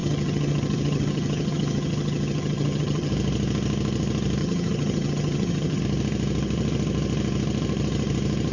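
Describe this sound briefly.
2017 KTM 1290 Super Duke R's 75-degree V-twin, just started, idling steadily through a freshly fitted aftermarket Oopart exhaust.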